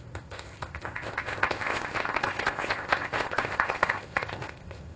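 Audience applauding. Scattered claps build in the first second, run thick for about three seconds, then thin out and stop near the end.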